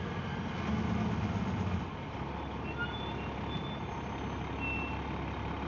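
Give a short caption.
Detroit Diesel Series 60 engine of a 2001 MCI D4000 coach bus running with a low steady hum.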